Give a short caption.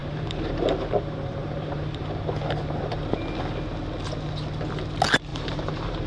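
Off-road vehicle's engine running steadily at low speed as it crawls a rough dirt trail, with scattered knocks and rattles from the vehicle jolting over the bumps.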